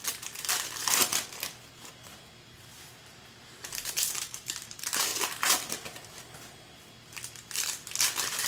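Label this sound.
foil wrapper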